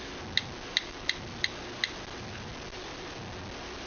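iPhone on-screen keyboard clicking as letters are typed: five short ticks, about three a second, through the first two seconds, then only a faint steady hiss.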